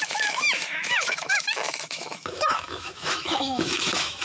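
Black plastic bag wrapping crinkling and crackling as it is pulled off a cardboard box. Chickens call in the background: a run of short chirps in the first two seconds and a lower falling call near the end.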